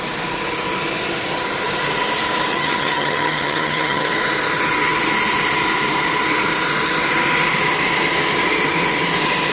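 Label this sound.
hydro turbine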